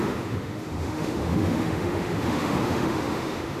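Small, calm waves breaking and washing over a low rock ledge at the shoreline, the surf swelling twice.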